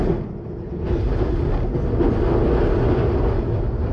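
Heritage W-class electric tram running, heard from inside its cab: a steady noise of wheels on the rails and the car body. A few short clicks come right at the start as the wheels pass over the crossing track work.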